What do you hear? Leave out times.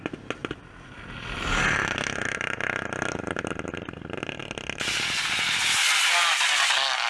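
Rally car engines revving hard through gear changes on a loose, muddy gravel stage, in several short passes edited back to back.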